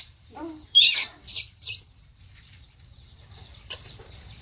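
Baby monkey giving shrill, high-pitched squeaks: one at the start, then three in quick succession about a second in, after which it goes quiet apart from faint rustling.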